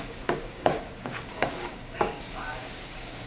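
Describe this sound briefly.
A spatula knocking and scraping in a nonstick frying pan while diced red bell pepper is stirred into melted butter.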